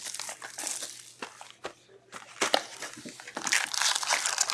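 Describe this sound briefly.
Foil wrappers of Upper Deck hockey card packs crinkling and tearing as the packs are ripped open by hand, in irregular bursts.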